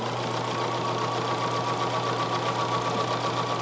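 Domestic electric sewing machine running steadily, stitching pieces of a quilt block, with a fast, even stitch rhythm.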